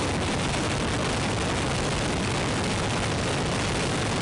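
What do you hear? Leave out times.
Motorcycle riding at a steady cruising speed, its engine running under loud, constant wind rush on the bike-mounted microphone.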